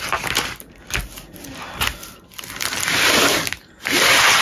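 Clear plastic film and small plastic drill bags of a diamond painting kit crinkling as they are handled: a few light taps and rustles at first, then two longer spells of crinkling near the end.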